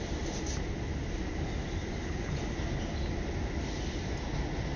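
Subway train running at speed, heard from inside an R211A car: a steady loud rumble of wheels on rail, with a faint steady high whine over it.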